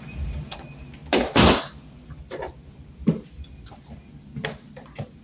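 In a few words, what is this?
door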